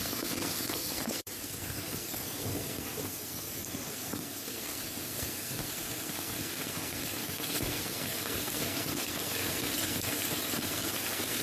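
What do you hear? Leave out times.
Breadcrumb-coated bread pieces deep-frying in hot oil: a steady sizzle with scattered crackles and pops.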